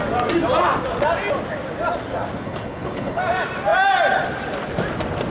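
Footballers shouting and calling to each other on the pitch, with one longer, louder call about three and a half seconds in, over light knocks from play.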